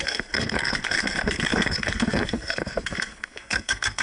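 Paintball marker firing rapidly: a dense rattle of shots for about three seconds, then a quick string of separate pops, about seven a second, near the end.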